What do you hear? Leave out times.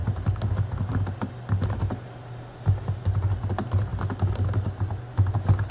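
Computer keyboard being typed on in quick bursts of keystrokes.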